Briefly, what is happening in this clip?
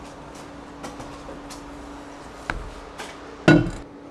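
Things being set down and handled on a wooden table: a drink bottle and a freeze-dried meal pouch knocking on the boards, with small clicks between.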